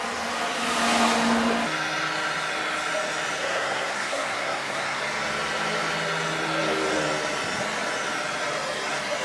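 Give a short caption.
Handheld butane torch on a gas canister burning with a steady hiss as its flame chars pallet wood.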